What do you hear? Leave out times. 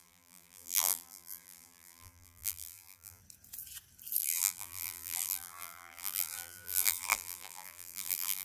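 Small knife slicing through raw garlic cloves held in the fingers: irregular crisp crunching cuts.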